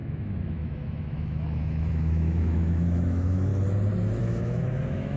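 Car engine accelerating as the car drives past, its pitch climbing steadily for several seconds and loudest about halfway through.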